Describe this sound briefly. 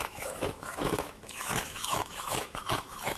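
Close-up crunching of a block of freezer frost being bitten and chewed.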